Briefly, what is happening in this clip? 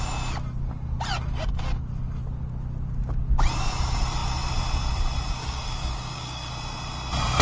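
Cordless drill boring into a concrete foundation wall. The motor runs in bursts, stopping several times and spinning back up with a rising whine each time.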